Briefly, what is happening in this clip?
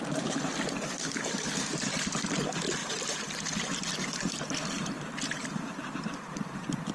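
Water splashing and dripping.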